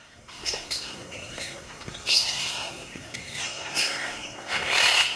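Albino monk (Quaker) parakeets calling: a run of short, harsh squawks about a second apart, louder from a couple of seconds in.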